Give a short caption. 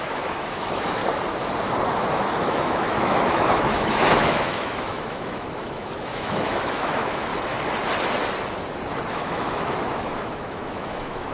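Sea waves breaking and washing up a beach.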